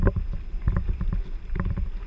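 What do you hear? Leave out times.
A racing canoe being paddled hard.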